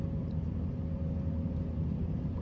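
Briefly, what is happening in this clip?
Interior cabin noise of an Airbus A320 airliner heard from a window seat: a steady low rumble of engines and cabin air, with an evenly pulsing hum above it.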